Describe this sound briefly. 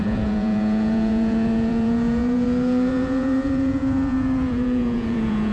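Motorcycle engine running hard on a race track, its pitch rising and falling with the revs through the corners.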